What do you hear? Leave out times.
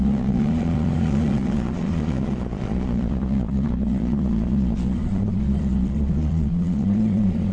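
Race car engine running at fairly steady revs, heard from inside the bare, caged cabin, with only small dips and rises in pitch.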